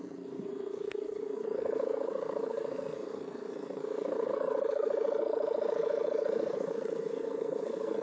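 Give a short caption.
The sendaren, a bamboo humming bow, on a large pegon kite droning in the wind.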